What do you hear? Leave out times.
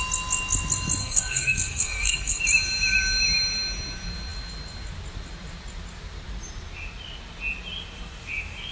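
Small birds singing.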